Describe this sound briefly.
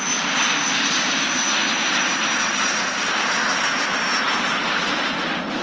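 Cirrus SF-50 Vision's single Williams FJ33 turbofan spooling up to takeoff power.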